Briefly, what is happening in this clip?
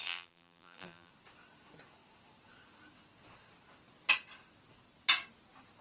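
Snooker balls clicking.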